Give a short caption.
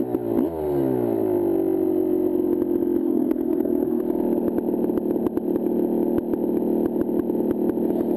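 Single-cylinder two-stroke engine of a 2005 Yamaha YZ250 dirt bike, revving up and dropping off again and again as the rider works the throttle, with clattering and knocks from the bike over rough trail.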